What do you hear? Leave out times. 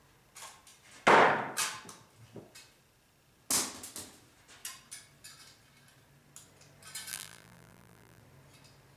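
Sharp metallic knocks and clicks of a hand tool working on a metal electrical device box.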